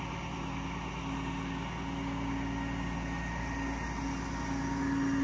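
Heavy truck's Cat diesel engine idling steadily, with a low rumble and a hum that swells and fades a little.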